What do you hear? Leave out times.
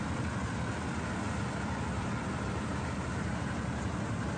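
Engine-driven rice thresher running loud and steady while bundles of rice stalks are fed into it.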